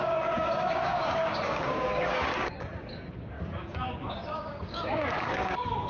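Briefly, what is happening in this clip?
Basketball game sounds in a gym, heard from the stands: a ball bouncing on the hardwood under a steady mix of spectators' voices, with several short, louder bursts of crowd noise as shots go in. The sound breaks off abruptly at each cut between game clips.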